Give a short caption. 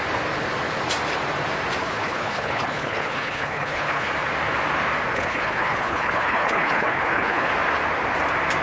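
Airbus A340-300's four CFM56 turbofan engines running at taxi power as the airliner turns onto the runway.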